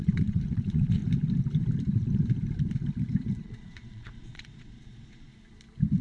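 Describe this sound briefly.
Underwater scuba breathing.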